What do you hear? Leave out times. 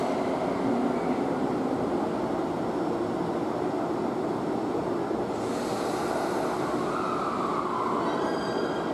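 Keio 5000 series electric train pulling out of an underground station, its motors whining in tones that rise in pitch as it accelerates, over the steady running noise of wheels on rail.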